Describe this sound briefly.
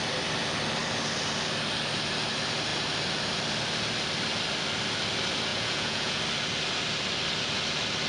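Single-engine propeller light aircraft heard from inside the cabin: a steady, loud engine and propeller drone with rushing airflow noise.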